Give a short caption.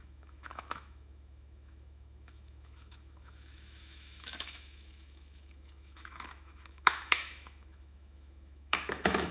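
Hands handling a plastic box and tub: sharp plastic clicks and snaps.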